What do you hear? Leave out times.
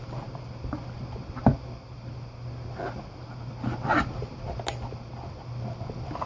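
Plastic bags and bubble wrap crinkling and rustling as parts are handled in a cardboard box, with scattered sharp taps and clicks. A faint steady low hum runs underneath.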